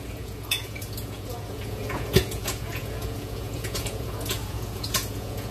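Bacon frying in an electric multi-cooker: irregular sharp pops and ticks, roughly one a second, over a faint steady hum.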